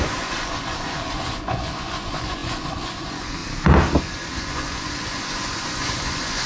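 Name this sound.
spice grinder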